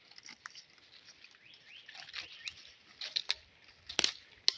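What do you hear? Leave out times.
Footsteps of several hikers crunching and crackling over dry leaf litter and twigs on a forest floor, as irregular snaps over a steady high hiss.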